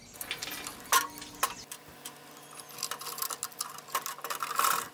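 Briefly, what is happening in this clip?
Loose steel bolts, nuts and washers clinking and tapping as they are handled and fitted through a rusty strut top mount, with scattered sharp clinks and two short runs of fast, high ticking.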